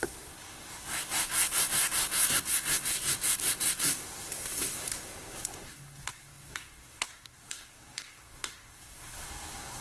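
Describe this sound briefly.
Small hatchet chopping and shaping a birch stick held against a log.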